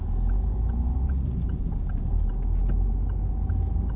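Peugeot car's engine pulling away in first gear, a steady low rumble heard from inside the cabin. A light regular ticking, about three ticks a second, runs over it.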